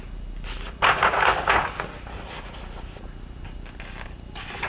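Pages of a picture book being turned and handled: a cluster of sharp paper rustles and flaps about a second in, and another rustle near the end.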